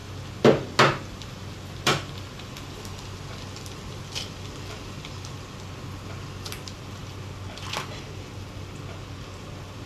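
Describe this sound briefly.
Eggs and diced potato and ham frying in a pan: a steady sizzle with scattered sharp pops and clicks.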